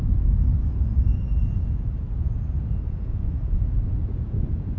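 A steady, deep rumble with no distinct events, with a few faint thin high tones about a second in.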